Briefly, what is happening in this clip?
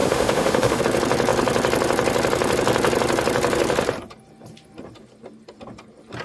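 Embroidery machine stitching out lettering at speed, a steady fast run of needle strokes.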